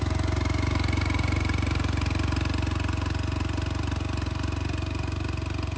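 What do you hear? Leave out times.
2013 Chevy Cruze 1.4-litre turbocharged four-cylinder idling with a straight pipe and no exhaust after the turbo.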